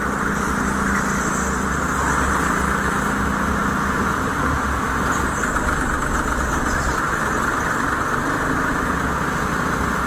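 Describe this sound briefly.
A go-kart running on a race track, its engine sound and noise steady throughout, with high squeals coming and going several times.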